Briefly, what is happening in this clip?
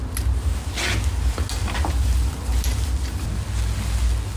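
Scattered clicks, taps and clinks of small hard parts being handled and fitted by hand.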